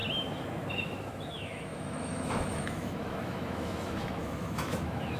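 Distant Boeing 767-200 jet landing, heard as a steady rumbling roar. Short chirping bird calls come over it near the start, and two faint clicks come in the second half.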